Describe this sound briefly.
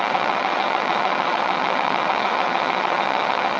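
A heavy vehicle's engine running steadily, with no rise or fall in level.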